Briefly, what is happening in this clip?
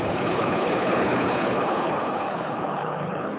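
A double-decker bus passing close by on the street.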